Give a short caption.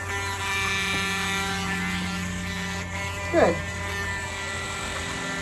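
Dremel pet nail grinder running at a steady whine while a puppy's nails are ground.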